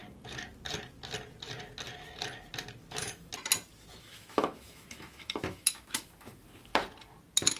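Ratchet clicking steadily as a nut is run down a bolt, about three clicks a second. After about three seconds come a few louder separate metal clinks and knocks as a wrench works the nut on the other side.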